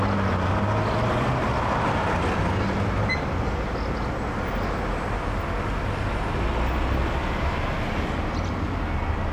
Berlin: Vermessungspunkt Maybachufer / Bürknerstraße - Klangvermessung Kreuzkölln ::: 10.08.2011 ::: 10:51